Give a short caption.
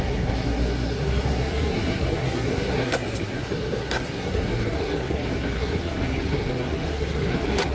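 Jeep Wrangler engine and drivetrain running steadily under load, heard from inside the cab, as it crawls up a steep dirt trail.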